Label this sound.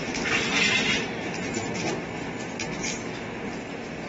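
ambience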